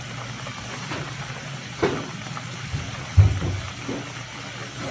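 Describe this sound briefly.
Clam adobo sauce simmering in a wok: bubbling with a few sharp pops.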